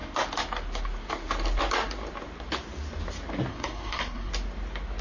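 Scattered sharp clicks and light knocks at irregular intervals, with no notes played, as a small keyboard and its cables are handled and connected.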